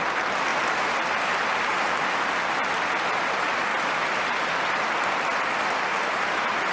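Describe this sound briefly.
A large seated audience applauding, a steady, dense sound of many hands clapping at once.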